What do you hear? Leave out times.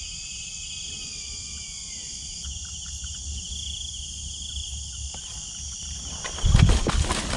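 Steady high-pitched chorus of crickets and other night insects.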